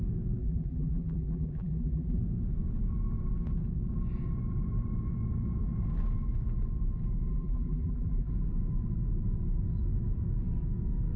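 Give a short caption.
Airbus A330-300 cabin on its landing rollout: a steady, loud low rumble of the wheels and airframe on the runway.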